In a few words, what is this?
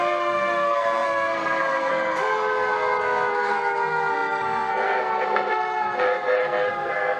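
fire truck siren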